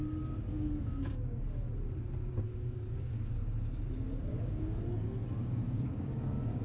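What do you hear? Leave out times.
Case IH Farmall 95C tractor's diesel engine running steadily, heard from inside the cab.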